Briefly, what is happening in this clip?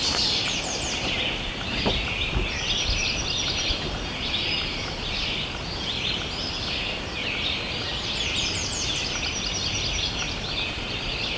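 Dawn chorus of many songbirds singing at once: overlapping high chirps, trills and whistled phrases.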